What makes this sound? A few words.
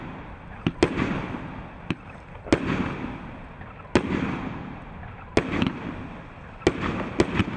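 fireworks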